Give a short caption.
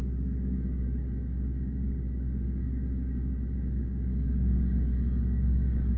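Ursus C-355 tractor's four-cylinder diesel running steadily under heavy load while pulling a two-furrow plough through hard ground.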